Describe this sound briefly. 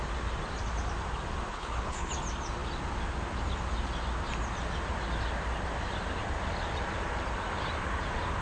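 Pond-side outdoor ambience: small birds chirping on and off over a steady low rumble.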